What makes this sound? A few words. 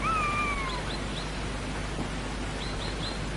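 animal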